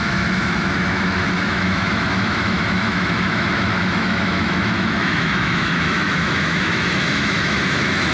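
A full start line of motocross bikes revs together at the start gate, a loud dense mass of small engines, then pulls away in a pack as the race starts.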